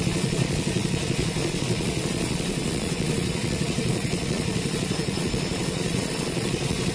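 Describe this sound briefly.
Band sawmill running as it rips a teak log, a steady motor drone mixed with the hiss of the blade.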